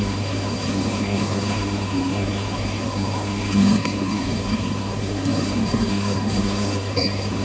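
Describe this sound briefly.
Cornley K-Lite 3 electrolyte analyzer running a test on a QC sample.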